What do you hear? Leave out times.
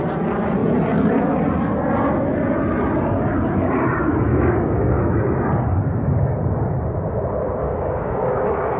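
Military jet flying low overhead, its engine noise loud and continuous, swelling and easing as it circles.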